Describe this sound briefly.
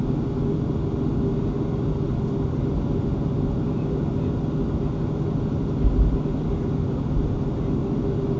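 Boeing 737-500 jet engines running at taxi power, heard inside the cabin as a steady drone with low hum tones.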